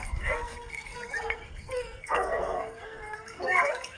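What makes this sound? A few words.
hunting dog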